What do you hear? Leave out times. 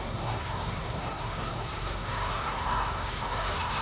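Pressure washer running steadily, its jet hissing against the rusty steel stringers of a 1965 Chevy pickup bed to strip off loosened grime and scale. The spray's hiss swells and fades as the wand sweeps along the metal, over a constant low hum from the machine.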